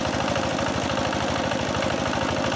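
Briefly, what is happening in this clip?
Small single-cylinder diesel engine driving an irrigation water pump, running steadily with an even, rapid beat, while water gushes from the outlet pipe.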